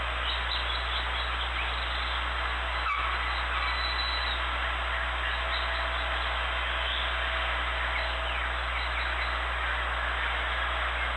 Santa Marta (Distrito Turístico Cultural E Histórico), Magdalena, Colombia - Mirando la avenida escuchando el Mar
Soundscape de cuando vivía en Santa MArta